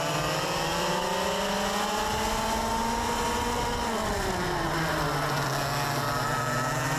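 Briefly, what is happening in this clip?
Yamaha KT100 two-stroke kart engines racing under load, heard from onboard a kart running nose-to-tail with others.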